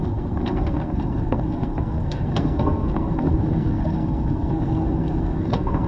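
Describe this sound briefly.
Water rushing along the hull of a heeled Bénéteau First 30 sailboat under sail in light wind, with wind on the microphone.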